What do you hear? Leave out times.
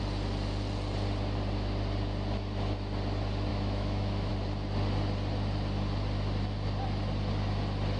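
Animal powder feed production line running: electric-motor-driven feed machinery giving a loud, steady drone with a strong low hum, as feed powder is discharged from the hopper into sacks.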